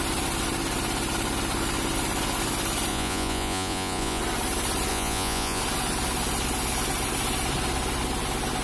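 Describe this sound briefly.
Engine running steadily at a constant speed, unchanging throughout.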